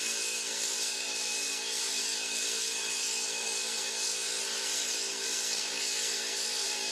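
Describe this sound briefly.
Hopper spray gun blasting texture paint with a steady, loud hiss of compressed air at about 90 psi, over the continuous hum of a small 25-litre electric air compressor running.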